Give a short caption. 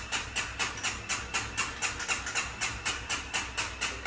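Electric starter cranking a Honda CBR250R's single-cylinder engine in three goes, a long one, a short one and a longer one, with an even pulsing rhythm, each stopping abruptly. The engine does not catch.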